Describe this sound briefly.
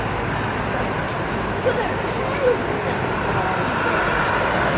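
Steady road traffic at a roadside bus stop.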